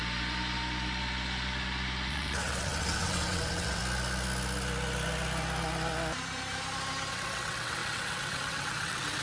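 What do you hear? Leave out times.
Willys jeep engine running steadily.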